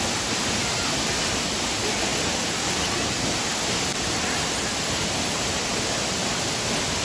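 Steady rush of a tall waterfall falling into its plunge pool, an even hiss-like roar with no breaks.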